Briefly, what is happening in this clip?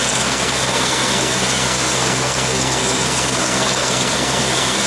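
Merlin (AW101) helicopter running steadily: a constant rotor and turbine roar with a thin high whine over it, holding at the same level throughout.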